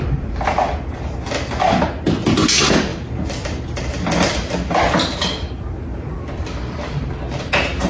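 Handling noise from a black hose and cables being coiled and hung on a wall-mounted bracket: irregular rustling, scraping and light knocks, busiest in the middle, with a sharper knock about four and a half seconds in.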